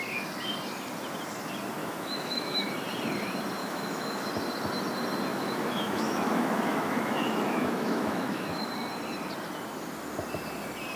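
Outdoor ambience: a steady rushing noise that swells a little in the middle, with small birds chirping now and then.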